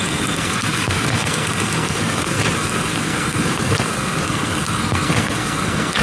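Steady hiss with irregular crackles and pops, a noise outro at the end of a metalcore track.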